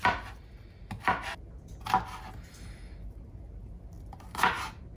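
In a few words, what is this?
knife chopping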